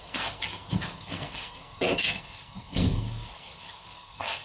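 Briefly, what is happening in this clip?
Kitchen clatter: dishes, pots and a plastic bowl being handled, knocked and set down, with scattered sharp knocks.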